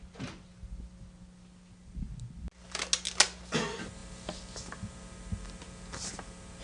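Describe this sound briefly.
Paper being handled at a desk: rustling and scattered light clicks and taps.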